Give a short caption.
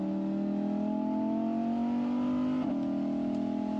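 Audi R8 V10 Spyder's V10 engine through its valved ASG exhaust. Three quick throttle blips come first.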